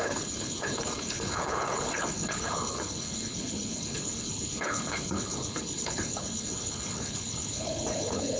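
Crickets trilling steadily in the background, with scattered small clicks and taps from hand soldering of power-transistor legs on an amplifier board and heatsink, and a brief hiss about one and a half seconds in.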